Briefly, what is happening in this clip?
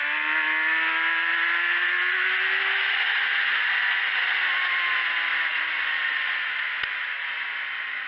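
Sport motorcycle at speed on track, heard from an onboard camera.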